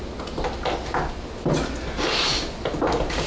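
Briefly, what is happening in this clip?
Wooden spoon stirring a thick batter in a glass mixing bowl.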